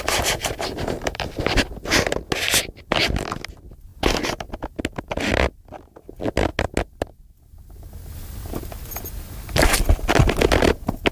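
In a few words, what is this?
scraping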